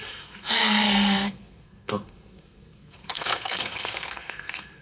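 Foil tea sachets crinkling and crackling as they are picked up and handled, in dense clusters during the second half. About half a second in there is a brief, louder, steady hum-like sound.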